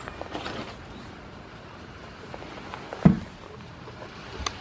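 A single dull thump about three seconds in, over faint rustling and handling noise.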